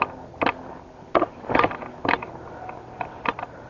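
Irregular clicks and knocks from a loose camera mount rattling as the wearer walks, with the two loudest knocks a little under two seconds in.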